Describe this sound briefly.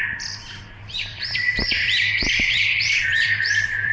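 Many small birds chirping and twittering in quick, dense bursts, over a steady low hum.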